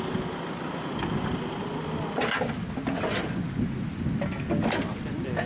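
Shovels and picks digging into dry soil and stones, with about four sharp strikes a second or so apart; the loudest comes about two seconds in.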